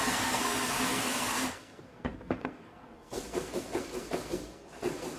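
Vapor honing gun blasting inside a wet-blast cabinet: a loud rushing hiss of compressed air and abrasive slurry for about two seconds that cuts off sharply, then a second, quieter and uneven stretch of spraying with a crackle in it. It is stripping old paint and corrosion from an aluminum engine case with 220 aluminum oxide abrasive at around 100 psi.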